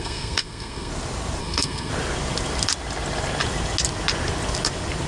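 Pressure flaking a stone arrowhead with an antler tine on a leather pad, thinning its base: about seven sharp clicks, roughly a second apart, as small flakes snap off.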